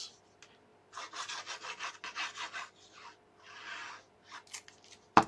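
Tip of a liquid glue bottle scraping over cardstock in quick zigzag strokes, about six a second, then a short rub. A single sharp knock near the end is the loudest sound.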